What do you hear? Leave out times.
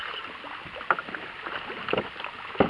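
A hooked fish thrashing at the surface beside a kayak.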